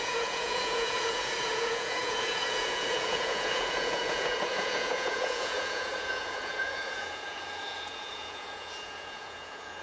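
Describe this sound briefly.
Budd-built stainless-steel passenger cars of VIA Rail's Canadian rolling past close by, their wheels squealing in several steady high tones over the noise of the train.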